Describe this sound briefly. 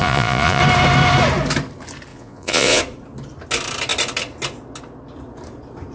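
Kenmore top-load washing machine running with a loud, steady pitched drone.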